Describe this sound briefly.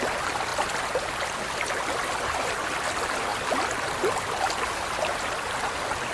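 Aquarium water trickling and bubbling steadily, with a fine crackle of small splashes.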